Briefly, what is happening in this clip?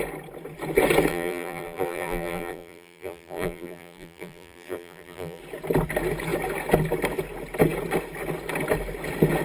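Muddy river water rushing and splashing against the bow of a kayak as it runs riffles, heard close up from the deck.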